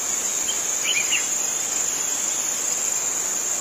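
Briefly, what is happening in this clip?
Steady high-pitched insect chorus over a background hiss.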